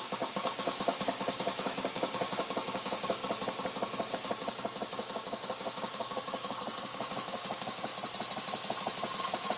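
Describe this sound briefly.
Jensen #50 model steam engine.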